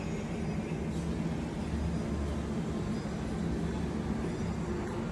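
Steady low droning hum over a dense, even rumble, with no single sound standing out.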